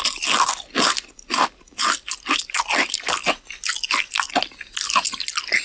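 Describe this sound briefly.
A person eating, heard close up.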